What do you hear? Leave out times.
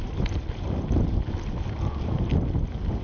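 Wind buffeting a chest-mounted GoPro's microphone as a mountain bike rolls over a dirt forest trail. The tyres rumble on the dirt, and the bike knocks and rattles over bumps throughout.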